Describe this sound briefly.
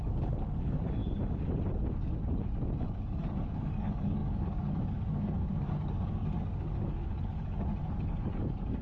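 Motorcycle running steadily on the move, with heavy wind rumble on the microphone and occasional short knocks.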